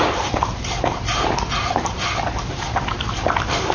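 Dog eating sausage off a wooden board: a quick, irregular run of small wet mouth smacks and clicks.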